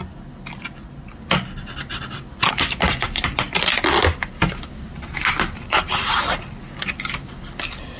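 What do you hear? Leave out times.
Scattered clicks and scrapes of a knife cutting the plastic film on a food tray and of packaging being handled.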